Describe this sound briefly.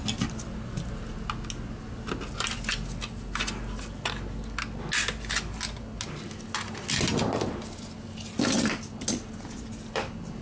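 A counterfeit Logitech G304 mouse being taken apart by hand: scattered clicks, taps and clatter of its plastic shell and small screws on a rubber work mat.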